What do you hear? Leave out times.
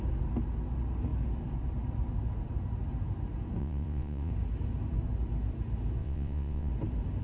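A car travelling at highway speed, heard from inside the cabin: a steady low rumble of tyre and road noise with the engine underneath, no change in speed.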